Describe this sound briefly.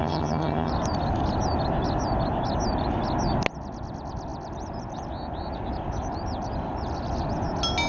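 Outdoor ambience.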